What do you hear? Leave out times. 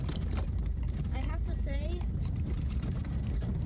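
Inside the cab of an off-road vehicle crawling along a rough trail: the engine runs steadily at low speed, its pitch wavering a little, with frequent rattles and knocks from the body and gear as it rocks over the ground.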